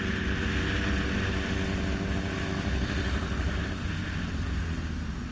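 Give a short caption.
Sport motorcycle engine running under way with wind noise on the microphone.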